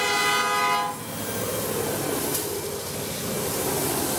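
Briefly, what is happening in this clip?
Freight train passing a railroad grade crossing.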